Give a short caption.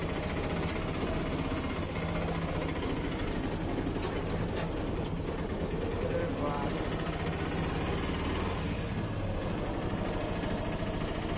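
Auto-rickshaw engine running steadily as the three-wheeler drives along, heard from inside its open passenger cabin.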